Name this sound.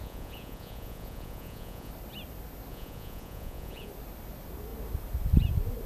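pigeon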